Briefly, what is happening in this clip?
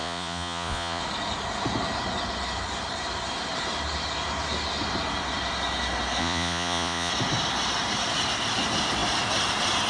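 Steam locomotive hauling a passenger train approaching along the track, its sound growing steadily louder as it draws near.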